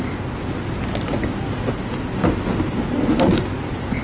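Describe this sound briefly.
A cardboard headphone box handled by hand: scattered taps and knocks.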